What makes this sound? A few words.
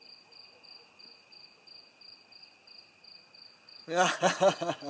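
cricket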